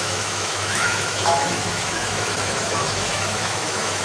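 Chicken pieces sizzling in a wet onion-tomato masala in a wok: a steady, soft hiss.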